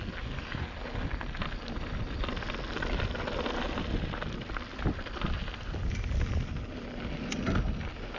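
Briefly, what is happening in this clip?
Mountain bike descending a rocky dirt singletrack: tyres rolling and crunching over loose rock and gravel, with frequent rattles and knocks from the bike over bumps.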